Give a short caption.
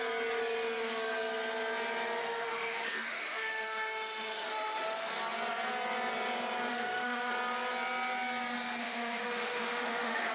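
Several pocket bike (minimoto) engines racing at high revs, a continuous buzzing whine. The pitch of several overlapping engines rises and falls as the riders accelerate, brake and pass.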